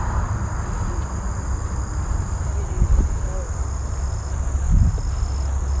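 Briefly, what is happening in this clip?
Outdoor field ambience.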